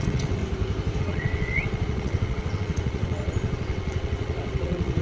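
An engine idling with a steady, rapid low throb. A short rising chirp comes about one and a half seconds in.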